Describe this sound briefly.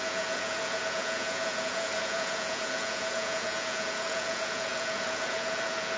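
Laser engraving machine running: a steady hiss with a high whine held on one pitch.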